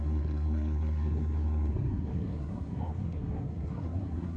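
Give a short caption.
Cummins ISL9 diesel engine of a 2010 NABI 40-ft suburban transit bus, heard from the rear of the cabin, running and pulling with a deep, steady drone.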